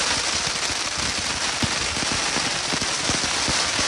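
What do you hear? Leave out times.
Fireworks display.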